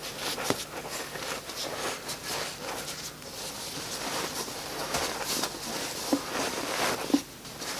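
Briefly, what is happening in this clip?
Gloved hands rustling and crackling as they press ceramic fibre insulation blanket into a sheet-steel forge shell, with scattered small clicks and a few louder knocks of the metal.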